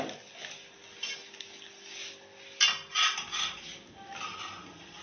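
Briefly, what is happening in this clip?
Kitchen clatter: metal spoons and steel pots clinking and knocking a few times.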